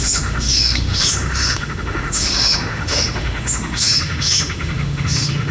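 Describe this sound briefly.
Birds chirping: a run of quick high calls, each sliding downward, repeated over and over above a fast buzzy trill.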